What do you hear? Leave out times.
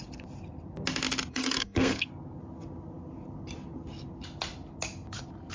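All-steel GBLS Colt 1911A1 gas blowback airsoft pistol being taken apart by hand: scattered sharp metallic clicks and clinks of parts coming loose, with a few short scrapes of metal sliding on metal.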